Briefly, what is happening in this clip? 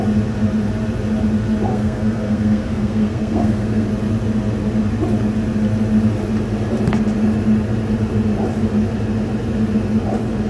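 Laser cutter running a cutting job on birch plywood: a steady low hum from the machine's fans and air-assist pump.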